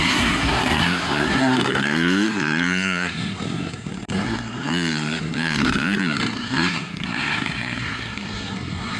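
Motocross dirt bike engine revving hard on and off the throttle, its pitch rising and falling again and again through the turns, with a brief break just over three and a half seconds in.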